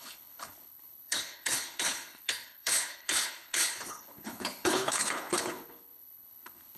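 About ten sharp metal blows, a hammer striking a wrench on the rusted nut of a tractor tie rod end held in a bench vise, each blow ringing briefly, the last few coming closer together. The blows are to break the seized nut loose.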